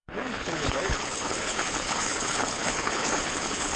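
29er mountain bike tyres rolling over a snow-covered forest track: a steady crackling hiss that starts abruptly just after the beginning.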